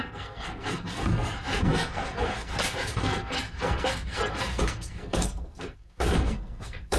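Rotted timber hatch base being wrenched out of a caravan's aluminium roof frame where it is a tight fit: wood creaking and scraping, with several sharp knocks, the loudest about five and a half seconds in.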